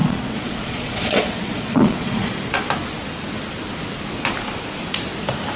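Small scattered clicks and ticks from thin wires and parts being handled on a quadcopter's flight controller. Two louder clicks come at about one and one and a half seconds in, with fainter ones after.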